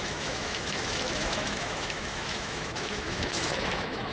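Steady rain falling, an even hiss dotted with the ticks of drops striking close by, one a little louder about three and a half seconds in.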